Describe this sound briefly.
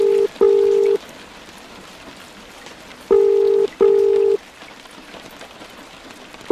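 Telephone ringback tone heard by the caller on a payphone.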